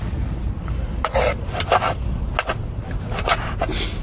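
Kitchen knife knocking on a wooden cutting board while slicing mushrooms and tomato: a few sharp, irregularly spaced knocks.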